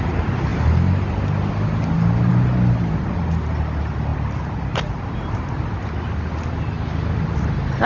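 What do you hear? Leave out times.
Street traffic: cars passing on the road, with wind rumbling on the phone's microphone.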